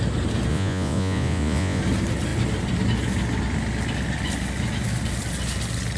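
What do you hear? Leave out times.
A motor vehicle engine running steadily, a continuous low hum.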